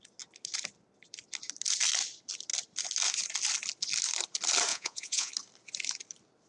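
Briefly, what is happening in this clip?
Plastic wrapper of a trading card pack crinkling and tearing as it is opened by hand.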